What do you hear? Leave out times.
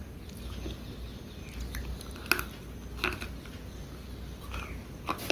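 Dry Balak-brand slate pencil being bitten and chewed, with sharp crunches and crackles in irregular clusters.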